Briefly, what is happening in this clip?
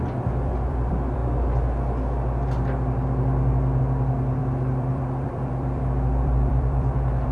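ThyssenKrupp Endura hydraulic elevator travelling up, heard from inside the cab.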